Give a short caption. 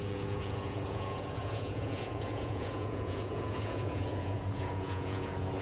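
ATR 72-600 turboprop landing, its propellers giving a steady multi-tone drone with a falling whine as it passes low on approach. The propeller tones shift in pitch as it rolls out on the runway.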